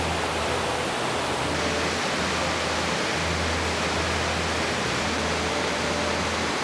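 A broad waterfall rushing over a rock ledge into the stream below, a steady, even rush of falling water.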